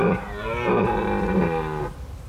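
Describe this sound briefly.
Red deer stag roaring in the rut.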